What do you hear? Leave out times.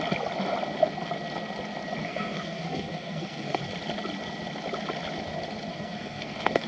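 Underwater ambience: a steady, muffled water noise with scattered sharp clicks and cracks, and a faint steady high whine.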